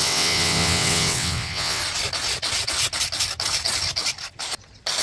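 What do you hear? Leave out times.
Handheld power tool running in long, loud runs with a steady whine.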